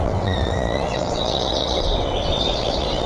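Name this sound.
bird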